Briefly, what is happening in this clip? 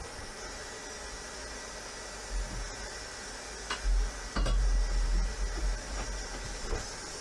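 Electric arc welder welding a steel exhaust pipe.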